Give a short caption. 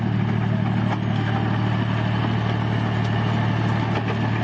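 Tractor diesel engine running steadily under load, driving a rotary super seeder whose rotor blades churn through soil and straw, heard as a constant hum under a dense rushing, rattling noise.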